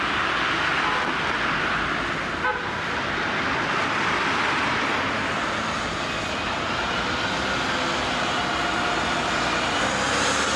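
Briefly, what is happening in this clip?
City street traffic: cars and diesel city buses running past.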